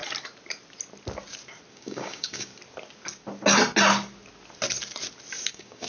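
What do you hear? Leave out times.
A person drinking juice straight from a carton.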